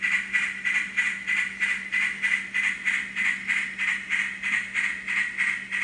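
N scale model ore train running, making a steady rhythmic pulsing of about four beats a second over a low, constant hum.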